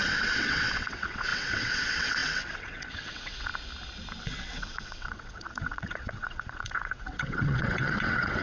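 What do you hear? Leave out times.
Scuba diver breathing through a regulator underwater.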